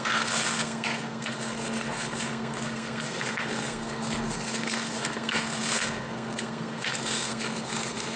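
Plastic wrap rustling and crinkling under hands smoothing it over a soft cauliflower crust, in irregular soft bursts with a few sharp crackles. A faint steady hum runs underneath.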